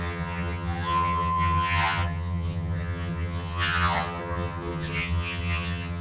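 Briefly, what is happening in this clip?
Water lapping against a fishing boat's hull, over a steady low hum.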